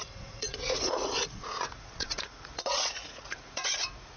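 Flat metal spatula scraping and clinking against a metal wok as steamed bottle-gourd greens are stirred and scraped out into a steel bowl: a run of short scrapes and sharp clinks.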